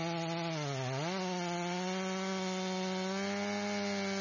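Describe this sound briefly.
Stihl MS461 two-stroke chainsaw at full throttle bucking green fir, its pitch dipping again and again as the chain loads up in the wood.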